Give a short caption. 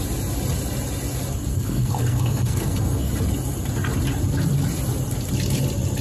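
Kitchen tap running steadily into a stainless steel sink, the water splashing over a squid being rinsed and rubbed by hand.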